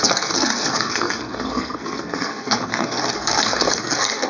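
Wire whisk beating runny chocolate cake batter in a plastic bowl: a rapid, steady stream of wet slapping and ticking as the wires hit the batter and the bowl's sides.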